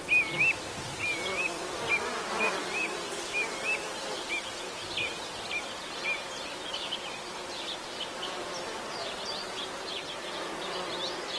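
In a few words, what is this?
bee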